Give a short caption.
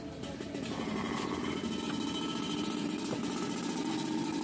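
A small engine running steadily close by, a dense even rumble with rapid pulsing.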